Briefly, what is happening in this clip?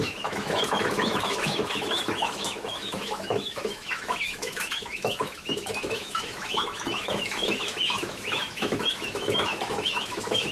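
A brood of Khaki Campbell ducklings peeping constantly with many overlapping high chirps, while the ducklings splash and paddle in a tub of shallow water.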